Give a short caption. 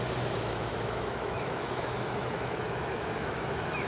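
Road traffic going by.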